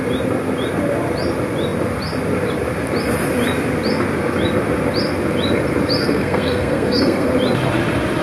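A small bird calling a short, high, falling chirp over and over, about twice a second, over a steady background hiss. The chirps stop near the end.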